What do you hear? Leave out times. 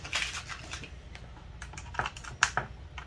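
Small metal nuts and lock washers clicking and clinking, picked out of a plastic bag and fitted onto the bolts of a fuse block. The clicks come irregularly, one or a few at a time.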